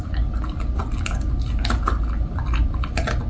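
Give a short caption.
A Jindo dog chewing a dried elephant-fish treat, with irregular crunches and clicks of its teeth over a low steady hum.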